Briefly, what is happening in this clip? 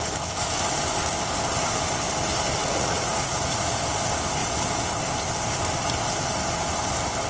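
Single-burner canister gas stove running with a steady roar under a pan of sausages and fries, the food sizzling.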